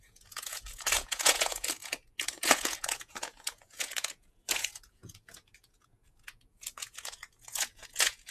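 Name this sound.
card pack wrapper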